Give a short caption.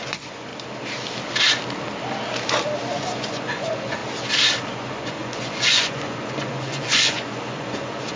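A palm rolling a cotton-ball-and-wood-ash roll back and forth on a rough wooden board, hand skin rubbing on the wood.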